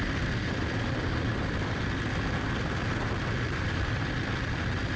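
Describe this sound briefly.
Onboard sound of a clone champ car at race pace: its small single-cylinder engine runs in a loud, steady drone with hardly any change in pitch.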